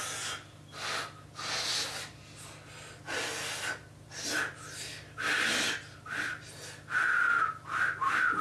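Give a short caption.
Finger-whistle attempts: a series of short, breathy blows through fingers held at the lips, mostly rushing air with a thin, wavering whistle note breaking through.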